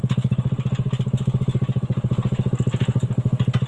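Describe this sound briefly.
Suzuki Satria FU 150cc single-cylinder four-stroke engine of a homemade buggy running steadily while the buggy is driven.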